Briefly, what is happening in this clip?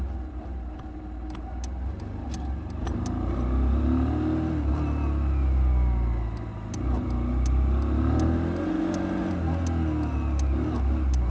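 Kymco Quannon 125's single-cylinder four-stroke engine under way, its pitch rising and falling several times as the rider accelerates, shifts and eases off. Heavy wind rumble on the helmet-mounted microphone runs underneath.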